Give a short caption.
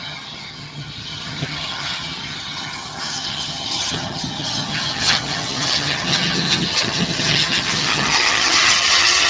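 Turbine engine of a radio-controlled model jet flying overhead.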